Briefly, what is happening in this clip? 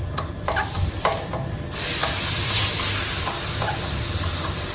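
Steady hiss with scattered small clicks and scrapes of a wrench working a nut welded onto the broken exhaust stud of a Honda Ape 50's cylinder head, backing the stud out.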